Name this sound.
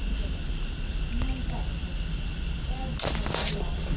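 insect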